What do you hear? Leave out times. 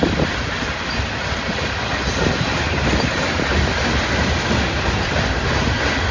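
Freight cars of a long mixed manifest train rolling past with a steady low rumble.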